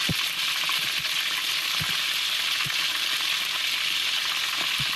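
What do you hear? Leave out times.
Shrimp deep-frying in hot oil in a wok: a steady sizzling hiss with many small pops and crackles throughout.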